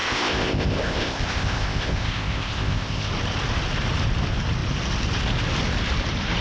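Wind buffeting the microphone in a steady, gusting rumble, over a constant wash of waves.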